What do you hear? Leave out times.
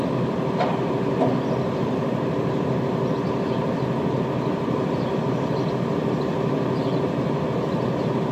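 A steady, unchanging mechanical drone, with a few faint ticks scattered through it.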